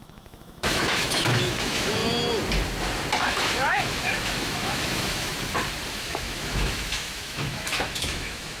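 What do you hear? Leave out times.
Seawater and spray washing over the deck of an offshore racing yacht in heavy weather, with wind and water loud on the microphone.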